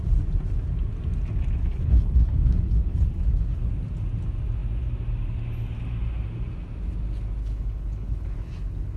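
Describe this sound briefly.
Low, steady rumble of a car's engine and road noise heard from inside the cabin while driving in city traffic.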